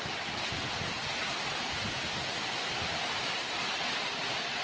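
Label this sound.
rain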